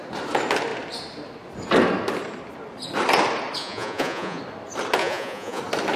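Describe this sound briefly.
Squash rally.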